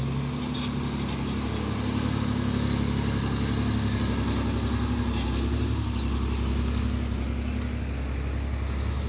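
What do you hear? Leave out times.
Diesel dump truck engine running under load through loose soil.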